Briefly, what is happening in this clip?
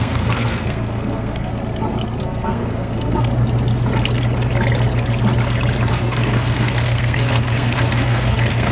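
Kuppet portable washing machine running: a steady motor hum with water trickling.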